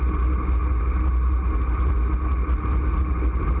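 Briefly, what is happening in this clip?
Loud, steady rumble of wind buffeting the microphone and road noise from a camera riding on a moving vehicle, unchanging throughout.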